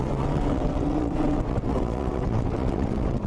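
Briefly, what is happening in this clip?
Highly modified peripheral-port Mazda 10A rotary engine in a 1972 RX-3, heard from inside the cabin, revving hard through the gears: its pitch climbs and drops at each upshift, several times over.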